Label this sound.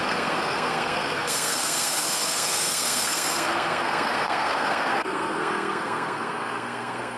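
bus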